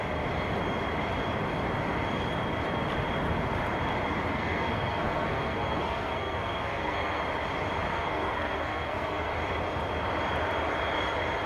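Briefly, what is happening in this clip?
Diesel locomotives of a stationary Pacific National grain train idling steadily with a constant high whine.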